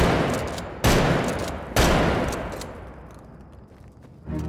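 Three gunshots from a handgun, about a second apart, each a sharp crack followed by a long fading echo.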